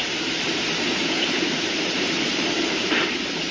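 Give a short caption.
Blue Origin New Shepard booster's BE-3 liquid-hydrogen engine firing at low thrust as the booster hovers and sets down on the pad: a steady, noisy rush of sound.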